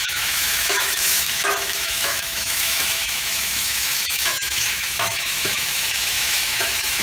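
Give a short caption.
Thinly sliced potatoes frying on a Blackstone flat-top griddle on high heat, a steady sizzle, with a metal spatula scraping and clicking against the steel a few times.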